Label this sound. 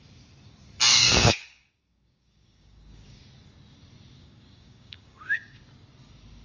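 parrot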